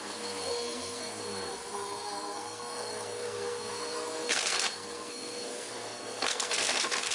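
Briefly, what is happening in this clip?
Bissell Helix Turbo upright vacuum running steadily on carpet, its motor giving a constant whine.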